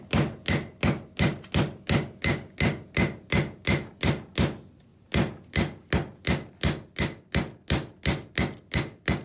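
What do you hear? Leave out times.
Hammer blows on 14-gauge tinned copper wire laid on a section of steel railroad rail, flattening the wire.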